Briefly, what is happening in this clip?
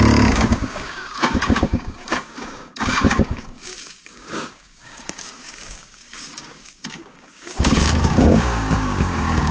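Enduro dirt bike engine running under load, revving up and down as the throttle is worked.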